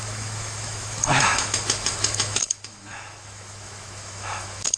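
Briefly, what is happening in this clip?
Paintball markers firing.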